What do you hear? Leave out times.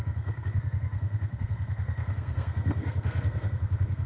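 Polaris RZR XP side-by-side's engine running at low revs with a steady, evenly pulsing throb as the UTV crawls over slickrock.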